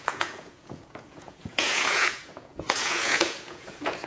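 Backing liner being peeled off a vinyl wrap film, crinkling and crackling with scattered clicks, and a louder rasp about two seconds in that lasts half a second, with a weaker one shortly after.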